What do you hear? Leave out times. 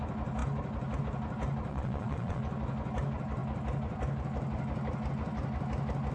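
Small fishing boat's engine running steadily at low trolling speed, a constant low hum and throb.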